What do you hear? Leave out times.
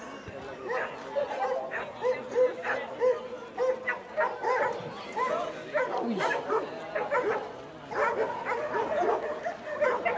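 Dogs barking repeatedly over people talking.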